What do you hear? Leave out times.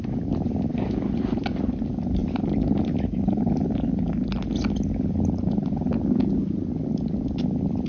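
Kittens purring steadily while suckling on a person's hand, with small wet sucking clicks over the purr.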